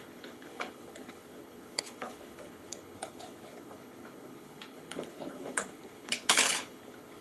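Metal tweezers clicking and tapping against a small glass globe and the glass gems inside it, in scattered light ticks, with a brief louder scrape about six and a half seconds in.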